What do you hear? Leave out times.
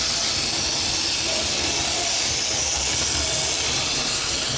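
Analogue model train locomotives running round the track: a steady motor whirr and wheels on rail.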